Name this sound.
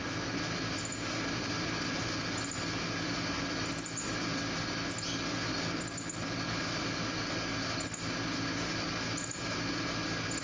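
cardinal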